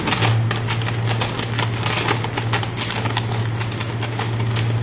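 Turban cloth rustling as it is twisted by hand into fine pleats, with many small irregular rustles and clicks. A steady low hum runs underneath.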